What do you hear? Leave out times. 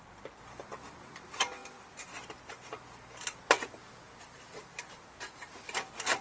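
Irregular sharp metal clicks and clinks, a few with a short ring, from tin snips cutting metal on a lawn mower to clear room for the engine.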